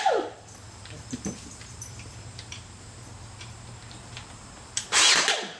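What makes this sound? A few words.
nail gun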